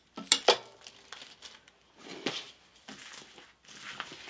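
About three sharp metallic knocks within the first second as the metal knee-lift bar is handled and set down against the sewing machine, then plastic packaging bags crinkling and rustling.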